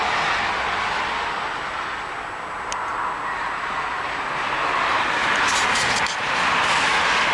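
Steady outdoor noise like the roar of passing vehicles, easing off about two and a half seconds in and swelling again in the second half.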